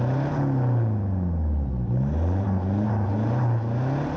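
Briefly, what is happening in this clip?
Toyota HiAce Grandia's 3.0-litre turbodiesel breathing through an aftermarket turbo-back exhaust and open cone air intake: idling steadily.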